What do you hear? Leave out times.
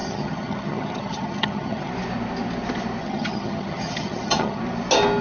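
A spatula scraping vegetables out of a stainless steel frying pan into a pot of rice, with light clicks and knocks of utensil on metal.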